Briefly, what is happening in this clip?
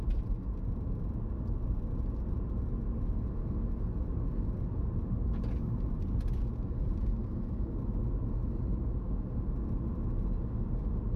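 Car driving on the open road, heard from inside the cabin: steady engine and tyre noise.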